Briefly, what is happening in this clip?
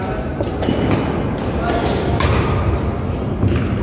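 Badminton rackets hitting shuttlecocks from several courts at once, sharp cracks at irregular intervals.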